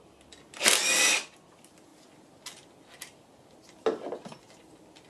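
Cordless drill-driver with a socket running in a short whirr of about half a second, about a second in, undoing a camshaft bearing cap bolt on a 1.0 EcoBoost three-cylinder engine. A few light clicks and a short metallic knock follow as the cap hardware is handled.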